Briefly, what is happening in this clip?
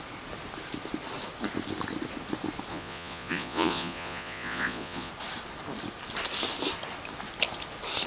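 Puppy playing with and chewing a broken toy: scattered small clicks and scrapes.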